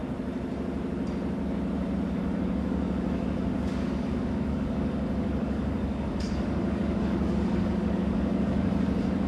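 Steady machinery drone of a ship's engine room: a low, fast-pulsing hum, with a few faint ticks over it.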